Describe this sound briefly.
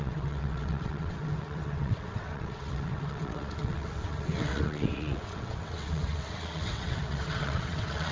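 Fire engine's engine running steadily to drive its hose pump: a constant low drone, with wind rumbling on the microphone and faint distant voices now and then.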